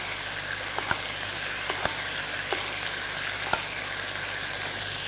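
Ribeye steak sizzling in a hot pan as melted butter is spooned over it: a steady frying hiss with a few sharp clicks about once a second.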